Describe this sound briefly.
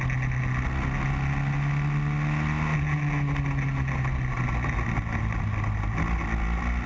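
Racing kart engine at race pace.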